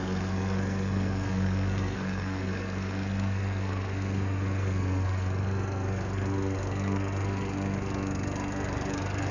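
Walk-behind gasoline push mower engine running steadily while mowing, its steady low hum easing a little in the middle as it moves away and coming back louder near the end.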